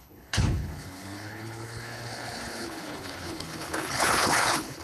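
Small moped scooter engine running and revving as it rides up, starting abruptly about half a second in, its pitch rising and then falling. A loud rush of noise about four seconds in as the scooter comes up close.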